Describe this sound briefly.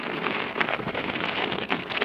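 Bicycle tyres rolling over a fine crushed-stone path: a steady crackling crunch of grit under the wheels.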